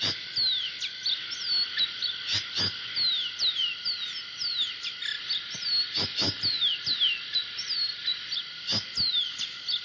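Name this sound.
animal chorus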